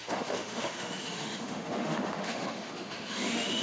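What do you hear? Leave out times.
R/C monster trucks racing over a dirt track, their motors and gears whining, with several sharp thumps as they land from ramp jumps.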